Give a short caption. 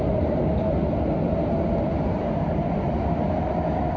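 Prague Metro Line A train accelerating out of a station.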